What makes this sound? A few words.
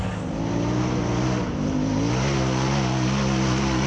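UTV engine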